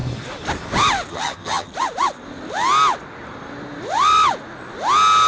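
FPV quadcopter's motors whining in throttle bursts, each rising and then falling in pitch: a quick run of short blips, then three longer pulls, the last held briefly at the top.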